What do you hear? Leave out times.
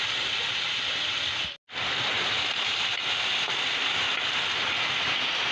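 Garlic cloves and tomato wedges sizzling in oil in a wok over an open wood fire: a steady frying hiss.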